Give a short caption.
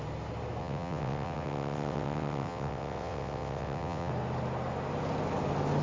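2019 Mercedes-AMG G63's twin-turbo 4.0-litre V8 heard from inside the cabin on the move, over steady tyre and road noise.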